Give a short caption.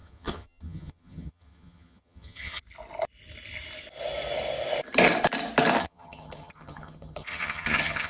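Close-up handling of food and kitchenware.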